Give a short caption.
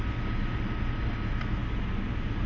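Steady engine noise from forklifts working around a box truck during a load-out.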